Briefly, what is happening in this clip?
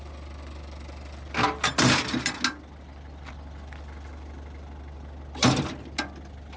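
Isuzu Elf light truck's engine idling steadily, a low even hum. Over it come several short, loud sounds that slide in pitch.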